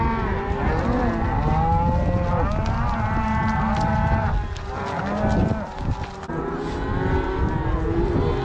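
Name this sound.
cattle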